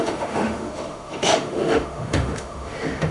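A few short scrapes and rubs of a graphics-card support being pushed along inside a PC case while it is worked into the groove it should snap into.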